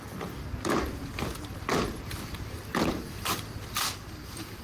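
A drill team's boots stamping in unison on stone paving, three loud stamps about a second apart as the ranks march, then two lighter, sharper knocks as they come to a halt.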